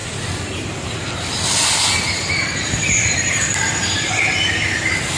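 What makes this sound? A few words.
bird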